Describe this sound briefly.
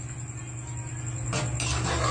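Metal spatula knocking and scraping against an aluminium wok while stirring banana heart in coconut milk.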